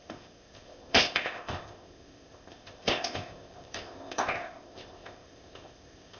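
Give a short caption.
Table football play: irregular knocks and clacks of the ball striking the plastic men and the table walls, and of the rods being worked, with a few louder hits among many faint ones. A low steady hum runs underneath.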